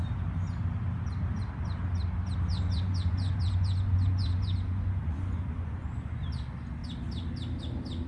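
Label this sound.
bird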